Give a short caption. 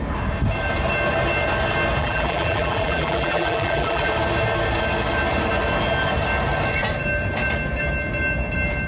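Light rail train running with a steady electric whine over a low rumble.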